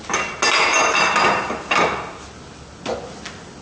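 Steel blocks and fixture parts being set down and shifted on a milling machine's metal table: a quick run of clanks with a metallic ring about a second in, then one more knock near the end.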